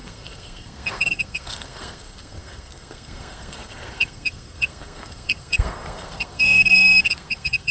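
XP MI-4 pinpointer beeping in short high beeps as its tip is worked through loose soil, the beeps running together into a steady tone about six and a half seconds in and again near the end as it closes on buried metal. Gloved hands rustle the dirt, with one dull knock about five and a half seconds in.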